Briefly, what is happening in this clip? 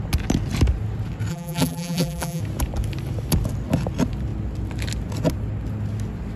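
Flat pry bar worked under three-tab asphalt shingles, scraping and crackling as the shingles' sealed edges are broken loose.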